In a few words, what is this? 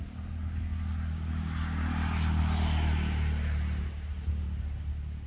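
vehicle engine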